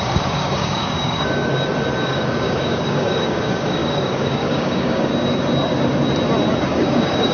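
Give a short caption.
Jet aircraft engines running on an airfield apron: a steady rushing noise with a thin high whine.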